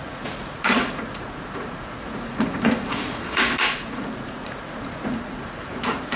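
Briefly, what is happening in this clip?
Knocks and clicks from handling a metal PC case side panel while fastening its screws.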